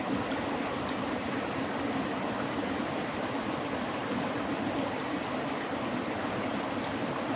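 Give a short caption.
River water flowing steadily.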